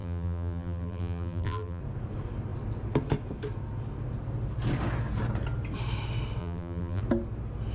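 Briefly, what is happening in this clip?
Liquid being poured or filling a container, over a steady low mechanical hum, with scattered knocks and clatter of kitchen work.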